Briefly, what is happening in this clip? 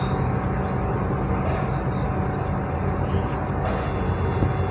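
Steady background noise with a low hum and no distinct events, picked up by the microphone while nobody speaks.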